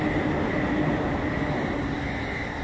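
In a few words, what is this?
train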